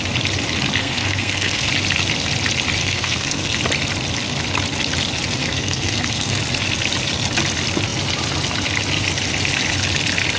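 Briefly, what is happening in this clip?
Chicken pieces deep-frying in a pan of hot oil: a steady sizzle with many fine crackling pops throughout.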